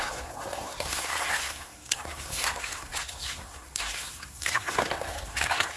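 Bare feet wading through shallow muddy water, with irregular splashes, sloshes and squelches in the mud.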